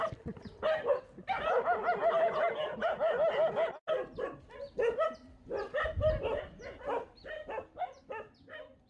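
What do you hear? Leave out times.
A dog barking and whining in long, wavering runs.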